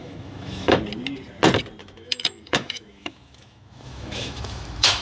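A handful of sharp metal clinks and knocks at uneven intervals, as of hand tools and engine parts being handled, with a quiet spell past the middle.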